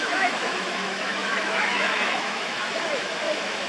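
Steady outdoor background hiss with faint scattered sounds over it, and a faint low hum that comes in about a second in.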